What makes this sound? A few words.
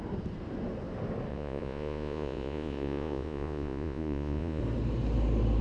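airplane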